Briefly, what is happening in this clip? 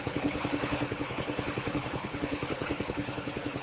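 Engine of a vehicle-mounted circular sawmill running steadily at constant speed, driving the saw blade. Scattered light clicks and knocks come over it.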